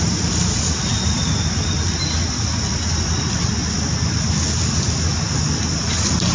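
Steady background noise: a low rumble with a high hiss over it, and one sharp click about six seconds in.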